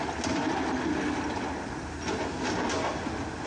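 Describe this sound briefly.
Hydraulic crawler excavator's diesel engine running steadily under load.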